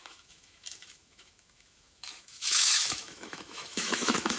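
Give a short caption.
Hands opening and handling small plastic containers of slime add-ins.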